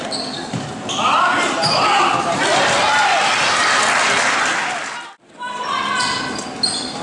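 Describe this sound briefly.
Live gym sound from a basketball game: a ball bouncing on a hardwood floor, with crowd and player voices echoing through the hall.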